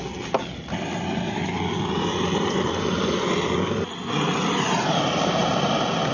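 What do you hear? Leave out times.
Handheld butane gas torch burning steadily as its flame is played over meat on a bone to singe it: a continuous hiss whose tone sweeps up and down as the flame moves across the meat.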